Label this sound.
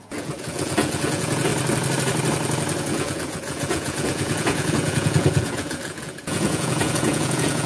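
sewing machine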